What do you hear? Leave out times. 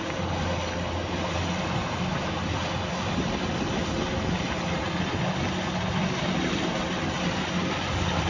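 Kubota DC-105X combine harvester running: a steady low diesel engine drone with a constant mechanical wash over it.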